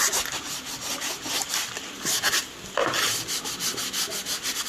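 Damp cloth rubbing and scrubbing over a painted wooden board in faint, repeated strokes, with one sharp tap about three seconds in.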